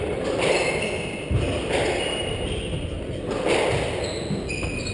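Squash rally: the ball cracks off rackets and thuds against the court walls a few times, while court shoes squeak in short, high chirps on the wooden floor.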